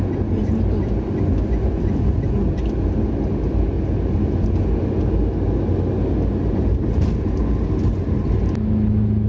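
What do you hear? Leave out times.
Car cabin noise while driving on a smooth asphalt highway.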